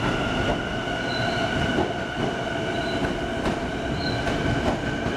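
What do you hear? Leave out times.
Long Island Rail Road Kawasaki M9 electric train departing the platform. A steady hum first.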